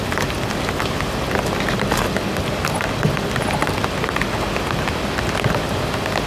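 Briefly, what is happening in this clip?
Steady outdoor hiss dotted with scattered, irregular light clicks and ticks, like small things tapping or crackling.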